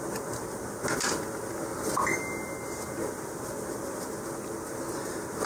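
Handling noise from fiberglass rocket parts: a sharp click about a second in, a smaller one a second later, and a cluster of knocks near the end as the avionics-bay coupler is pushed into the body tube.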